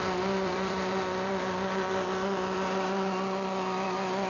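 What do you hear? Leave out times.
Diesel pickup truck pulling a weight-transfer sled at full throttle.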